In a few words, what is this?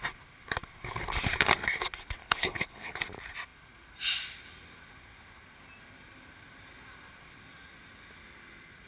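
wind noise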